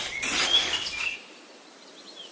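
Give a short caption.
A small wooden-handled trowel scrapes and crunches into damp sand in repeated short strokes, digging out clumps. Birds chirp and trill throughout, in several separate phrases.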